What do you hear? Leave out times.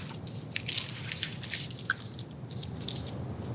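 Light rustling and scattered small clicks and scrapes of handling: clothing, and a pen writing on paper on a clipboard.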